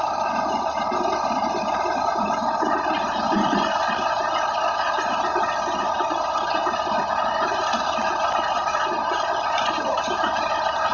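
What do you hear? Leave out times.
Heavy tow truck's diesel engine idling steadily.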